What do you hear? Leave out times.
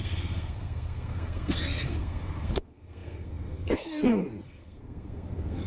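Royal Enfield Interceptor 650's parallel-twin engine running steadily while riding, with wind and road noise.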